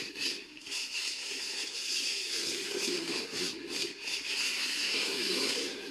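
Tiny electric drive motor and gears of a 10 cm Drift Package Nano RC drift car running as it is driven around, starting suddenly about a third of half a second in and going on steadily with small rises and dips in speed.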